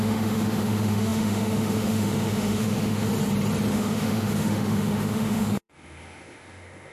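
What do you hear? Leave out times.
Combine harvester running with a steady, loud engine drone that holds one pitch.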